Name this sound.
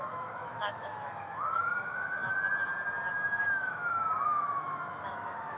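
siren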